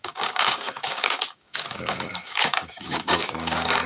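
Clear plastic toy packaging crinkling and clicking as it is handled, an irregular run of small crackles and taps.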